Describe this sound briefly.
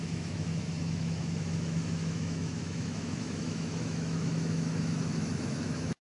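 Airbus A319 airliner climbing away after takeoff.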